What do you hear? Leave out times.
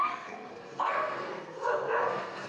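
Several stray dogs barking and yelping.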